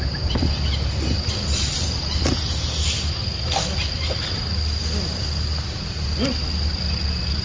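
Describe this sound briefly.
Insects singing in a steady, high-pitched drone on a single unchanging note, over a low steady rumble.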